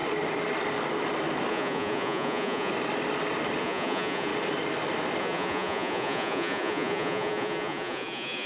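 Nut roaster's geared electric motor and chain drive running: a loud, steady mechanical noise with a held tone. About seven and a half seconds in, the sound changes and drops slightly.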